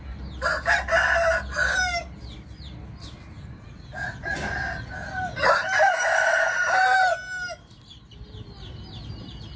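Fighting-cock rooster crowing twice, a short crow followed by a longer one.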